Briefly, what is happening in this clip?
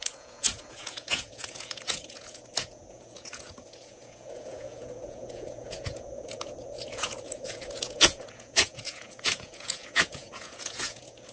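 Glossy slime squeezed and kneaded by hand in a glass dish, giving sticky popping and crackling.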